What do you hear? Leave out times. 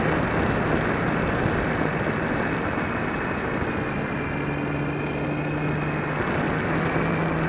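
RC model airplane's motor and propeller running in flight, heard from a camera on the plane with heavy wind rush over the microphone.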